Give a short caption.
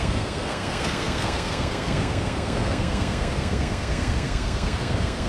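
Ocean waves breaking and washing in over shoreline rocks, a continuous rush of surf that swells now and then. Wind on the microphone adds a low, uneven rumble.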